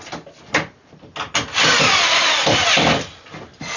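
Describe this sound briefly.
Power drill driving screws: a few handling knocks.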